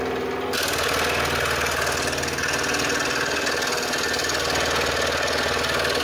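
Scroll saw running, then about a second in its reciprocating blade starts cutting into a wooden board, a louder, rapid rasping buzz that lasts about six seconds before the saw goes back to running unloaded near the end.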